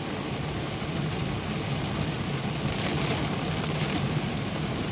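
Steady in-cabin noise of a car driving in heavy rain: a constant low engine hum under the hiss of rain on the car and water on the road, with the hiss swelling briefly about three seconds in.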